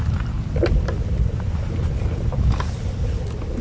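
Low, steady rumble of wind and water on a kayak-mounted camera's microphone, with a few faint small clicks and knocks from the kayak about a second in and again near three seconds.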